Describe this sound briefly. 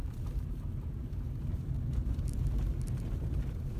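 Car driving along a road: steady low rumble of engine and road noise.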